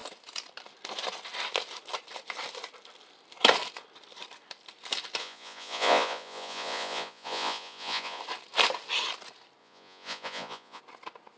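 Packaging being torn open and crinkled by hand while unwrapping a mail-order DVD, irregular rustling with a sharp crack about three and a half seconds in.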